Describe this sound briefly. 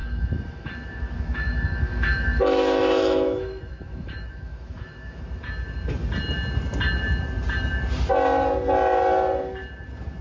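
GE ET44AC diesel freight locomotives passing close by with a heavy low rumble, while the locomotive air horn sounds a series of blasts: several shorter blasts.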